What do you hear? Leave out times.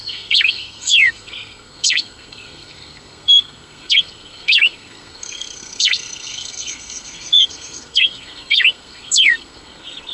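Diuca finch (Diuca diuca) singing: bright, short notes, many sweeping sharply down in pitch, given in quick groups of two to four with short pauses between.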